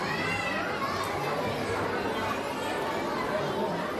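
Many children's voices talking and calling over one another at once, a steady unintelligible chatter with no single voice standing out.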